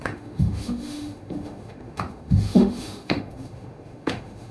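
A few sharp clicks and soft thumps of hands handling a freshly rolled-out circle of dough on a stone countertop.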